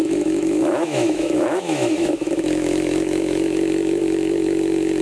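2019 Kawasaki ZX-6R inline-four engine with a custom titanium exhaust, revved twice in quick blips that rise and fall. It is then held at a steady high pitch for the rest of the time.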